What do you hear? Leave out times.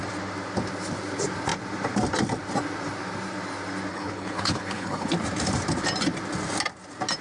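A hammer knocking repeatedly on the steel lift bracket of a pop-up camper's electric lift mechanism, over a steady machine hum.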